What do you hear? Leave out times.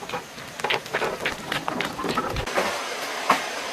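Stones clacking and clattering against one another as they are gathered and loaded into a wheelbarrow.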